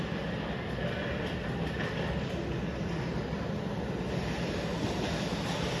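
Ice hockey play in an arena: a steady low rumble of rink noise, with skates on the ice and a few faint clacks from sticks and puck.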